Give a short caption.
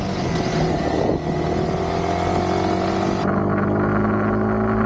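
Motorcycle engine running while riding at highway speed, over a broad rush of wind and road noise.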